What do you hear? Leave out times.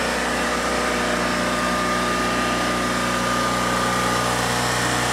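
Kohler 6.5CZ23 marine gasoline generator running steadily on a test run, its carburetor freshly gone through; an even engine hum with a thin steady whine above it.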